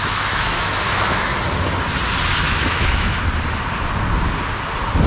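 Wind rushing through a pine forest and buffeting the microphone, with a low rumble that jumps louder about five seconds in.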